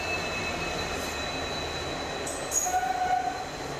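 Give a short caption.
Indian Railways diesel locomotive horns sounding repeatedly over a steady low engine rumble: several short blasts.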